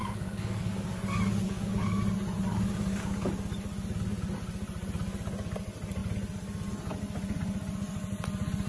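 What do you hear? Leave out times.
Engine of an old, open-topped Suzuki Jimny off-roader running steadily.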